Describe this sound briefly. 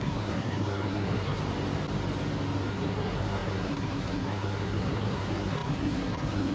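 A steady low machine hum with an even hiss over it, unchanging throughout, like a running fan or ventilation unit.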